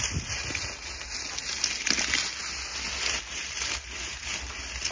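Dry straw and reed stalks crackling and rustling as they are handled and pressed around a metal tin, with irregular small snaps.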